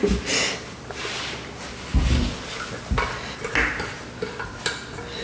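Metal corkscrew grinding and scraping in a hard plastic supplement tub as it is twisted and tugged, with scattered clicks and a few dull thumps. The screw does not tear the plastic open.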